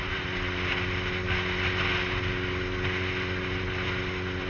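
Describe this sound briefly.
Motorcycle engine running at a steady cruise under a strong rush of wind over the helmet-mounted microphone.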